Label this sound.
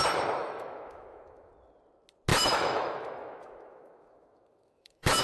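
pistol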